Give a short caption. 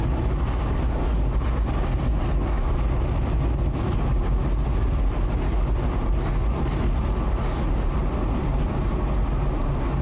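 Kashima Rinkai Railway diesel railcar under way, heard from inside: a steady, loud rumble of the engine and the wheels on the rails.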